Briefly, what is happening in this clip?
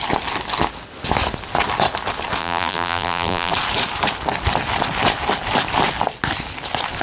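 Close-miked crisp crackling and crunching from Meoktaekkang snacks: a dense run of irregular crackles.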